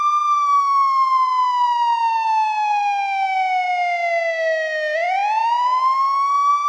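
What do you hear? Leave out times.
Police siren sounding a slow wail.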